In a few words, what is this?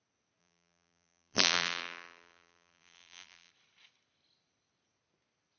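air rifle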